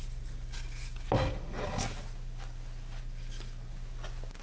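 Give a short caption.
A paper template being peeled off plywood parts, a run of irregular tearing and crinkling.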